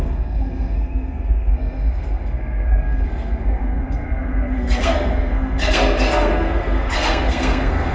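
New York subway train, an R62A 6 local, approaching the station through the tunnel: a steady low rumble, joined from about four and a half seconds in by repeated bursts of high wheel screech and rail clatter as it nears.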